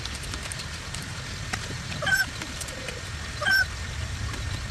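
Long-handled garden hoe working loose soil to level a raised bed, with faint scraping and a few sharp clicks as the blade strikes. Over it an animal gives two short, clear calls, about two and a third and three and two-thirds seconds in, the louder sounds here.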